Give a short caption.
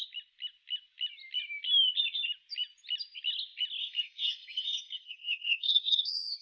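Small songbirds chirping and twittering in a dense chorus of rapid, high, overlapping calls, with brief lulls.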